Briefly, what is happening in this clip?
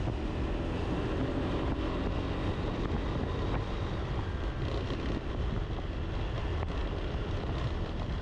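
Wind buffeting the microphone over the steady engine and road noise of a motorbike underway.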